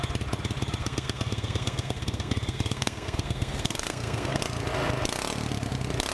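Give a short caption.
Small petrol engine of a motorised drift trike, just brought back to life, running steadily.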